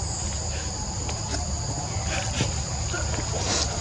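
Steady high-pitched insect drone holding two even tones throughout, with a few faint soft taps and rustles.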